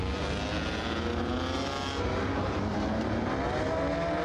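Engines of several compact dirt-track race cars running around the track, with overlapping engine notes rising and falling in pitch as the cars pass.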